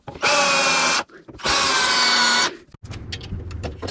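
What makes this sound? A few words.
drill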